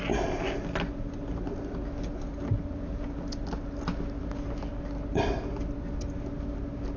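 Small clicks, taps and two short rustles of hands handling a Commodore 1530 cassette deck mechanism while a new rubber drive belt is hooked around its pulleys, over a faint steady hum.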